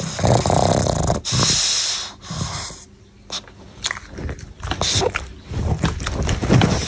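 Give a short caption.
A pug snorting loudly through its flat nose.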